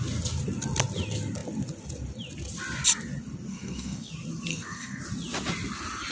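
Birds calling: short chirps that slide downward in pitch, repeated several times, over a faint rustle with a few soft clicks.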